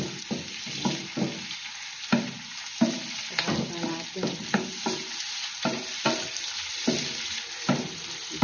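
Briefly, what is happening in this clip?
Wooden spatula scraping and knocking against a nonstick frying pan while stirring chopped onion, tomato and browned meat, over a steady hiss of oil sizzling.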